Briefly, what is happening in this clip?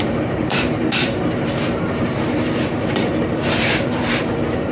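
Blacksmith's hand hammer striking a hot rail-spike hinge leaf on the anvil's step, rolling the hinge knuckle as the steel cools.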